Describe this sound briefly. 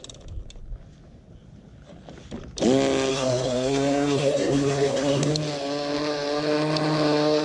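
Greenworks 40V cordless string trimmer's electric motor and spinning line.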